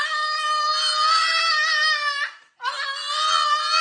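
A black French bulldog crying out in two long, high-pitched wails, with a short break between them about two and a half seconds in.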